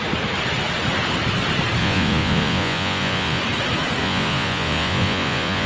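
Steady rushing noise of a large waterfall pouring into its pool.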